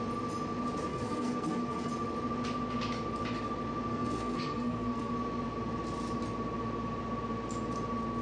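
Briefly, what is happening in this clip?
A steady machine hum with a high whine over a lower drone, broken by scattered clicks and knocks.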